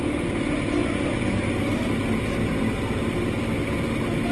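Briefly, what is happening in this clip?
Steady drone of a propeller aircraft's engine.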